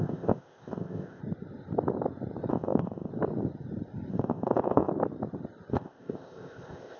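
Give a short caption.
Wind buffeting the microphone in irregular gusts, a rough rumbling rush that swells and drops.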